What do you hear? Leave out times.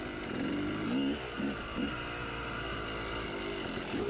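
Yamaha YZ two-stroke dirt bike engine under way on a trail, the revs rising and falling again and again as the throttle is worked on and off.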